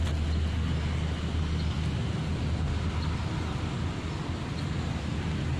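A steady low motor hum that fades somewhat partway through, over faint outdoor background noise.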